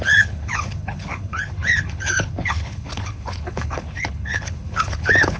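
Three-week-old micro American bully puppies whimpering and squeaking: about a dozen short, high-pitched cries, some bending up and down in pitch.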